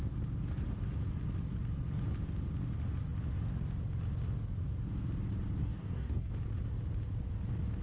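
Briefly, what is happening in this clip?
Kawasaki Vulcan 1700 Vaquero's V-twin engine running steadily at highway cruising speed, heard from the rider's position with wind and road noise.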